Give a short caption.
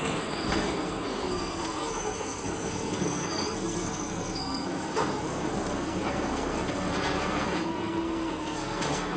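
Transit bus heard from inside the cabin while under way: the diesel drivetrain with its original Voith automatic transmission runs steadily under the rattle of the body. A few sharp knocks cut through it.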